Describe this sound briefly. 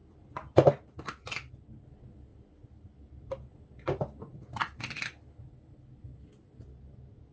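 Scattered clicks and knocks of hard plastic as a blender jar and small plastic food containers are handled.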